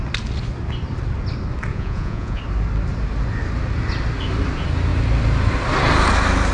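Outdoor street ambience: short bird chirps scattered over a steady low rumble of distant traffic, with a brief rush of hissing noise swelling up about a second before the end.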